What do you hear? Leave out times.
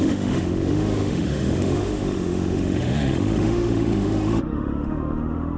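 Dirt bike engine revving up and down repeatedly as it is ridden over rough trail, heard close up from the bike being ridden.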